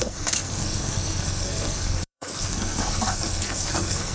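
Thick sauce sizzling in an aluminium wok on an induction cooktop, with a steady hiss and low hum, while a steel spoon stirs and scrapes it. The sound cuts out for a moment a little past halfway, and several short spoon scrapes follow.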